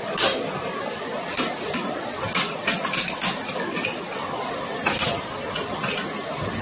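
A steel spoon stirring a thin maida-and-water paste in a stainless steel bowl, clinking faintly against the bowl at irregular moments, with several clinks close together in the middle.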